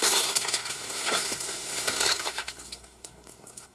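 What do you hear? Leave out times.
Lump charcoal tipped out of a metal chimney starter onto a steel plate.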